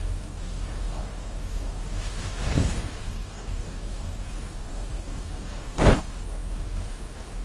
clothes thrown on wooden floor. Zoom H6n and sennheiser mkh 60